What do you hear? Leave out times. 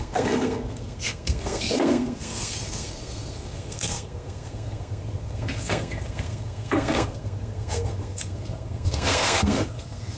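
Handling noise from unpacking a stainless steel deep fryer: plastic wrapping rustling and metal parts knocking against the tank and basket at irregular moments.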